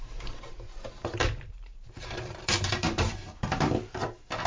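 Handling noise: a handful of sharp knocks and rustles, irregularly spaced, as a kitchen paper roll is reached for and picked up, with low rumbling from clothing brushing the clip-on microphone.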